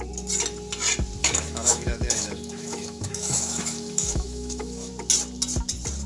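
A metal spatula scraping and clinking against a metal kadai, stirring onions and ground spices frying in hot oil, which sizzles under the strokes.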